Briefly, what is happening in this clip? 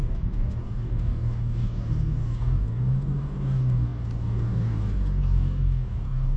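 Car engine and road noise heard from inside the cabin while driving at low speed, the engine note rising and falling several times as the car speeds up and slows for turns.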